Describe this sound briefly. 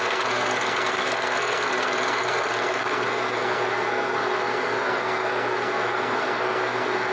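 A machine spindle running steadily as a tool takes metal off the dovetail surface of a cast-iron South Bend lathe part: a constant motor hum under continuous grinding noise.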